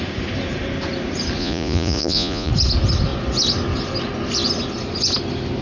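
Small birds chirping, short high chirps repeating every second or so over a steady low background hum. A single sharp click about two seconds in, followed by a brief low rumble.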